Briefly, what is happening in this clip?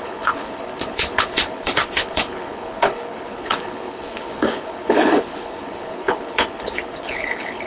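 Kitchen clatter of sauce bottles, caps and a glass measuring cup being handled on a countertop: scattered sharp clicks and knocks.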